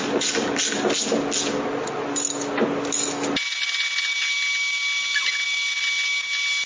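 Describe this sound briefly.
Metal lathe at work.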